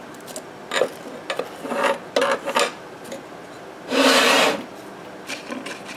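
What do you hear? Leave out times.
Irregular rubbing and scraping strokes on the cardboard edge of an Audax 32 cm loudspeaker as it is scrubbed with alcohol to clear away old foam residue.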